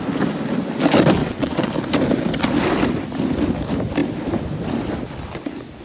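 Edges scraping and hissing over packed snow on a downhill run, in surges, the loudest about a second in, with wind rushing over the microphone.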